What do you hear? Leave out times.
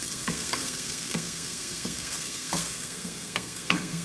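Shrimp sizzling in a hot skillet while a wooden spoon stirs them.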